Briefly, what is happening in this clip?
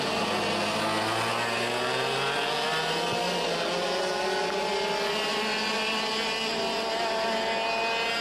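IAME X30 125cc two-stroke racing kart engines running hard as karts lap the circuit, their pitch rising and falling as they brake and accelerate through the corners.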